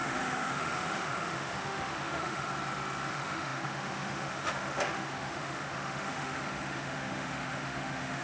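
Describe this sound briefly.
John Deere 240 skid steer loader's diesel engine running steadily as the machine drives and works over loose dirt, with a few short sharp knocks.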